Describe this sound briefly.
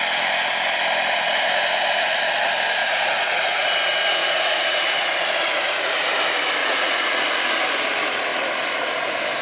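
Gas turbine of a large-scale RC EC-120 model helicopter in flight: a steady high whistle over a rushing noise.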